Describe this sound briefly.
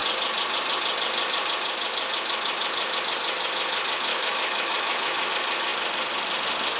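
Newly installed replacement engine of a Mitsubishi Chariot running steadily at idle.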